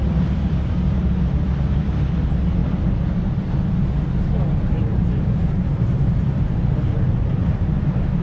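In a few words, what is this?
boat engine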